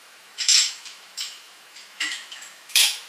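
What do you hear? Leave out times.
A small glass bottle and a ceramic ramekin being handled on a wooden table, giving a series of short, light clinks and knocks.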